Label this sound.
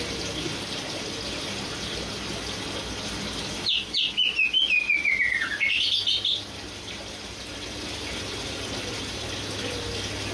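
leafbird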